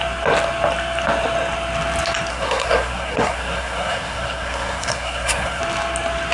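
Wooden spoon scooping thick porridge from a bowl: scattered light clicks and scrapes, the two loudest about half a second and three seconds in, over a faint steady hum.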